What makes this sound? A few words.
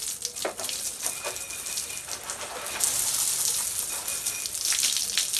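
water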